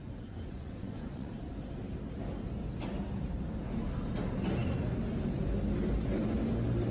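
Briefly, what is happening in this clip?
Vintage R1-9 subway train pulling out of the station, its rumble growing steadily louder as it picks up speed.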